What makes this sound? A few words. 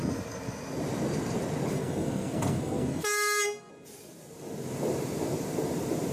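horn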